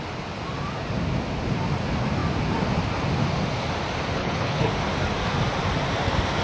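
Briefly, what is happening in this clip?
Sea surf washing on the beach together with wind buffeting the microphone: a steady rushing noise, heaviest in the low end, that grows slowly louder.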